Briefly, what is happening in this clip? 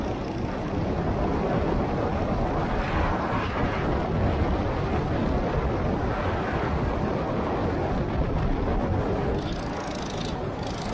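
Go-kart engine running on track, buried in a steady rushing noise that swells and eases a little.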